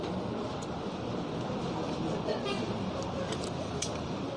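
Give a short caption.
Steady background din of an open-air restaurant terrace: an even hum of noise with faint, distant voices.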